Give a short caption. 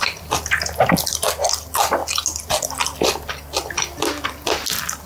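Close-miked eating: chewing and crunching of oven-roasted chicken wings and shredded green onion.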